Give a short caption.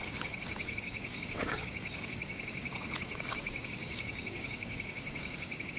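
A chorus of crickets trilling steadily at two high pitches, with a few faint soft squelches of boiled potatoes being mashed by hand in a steel pan.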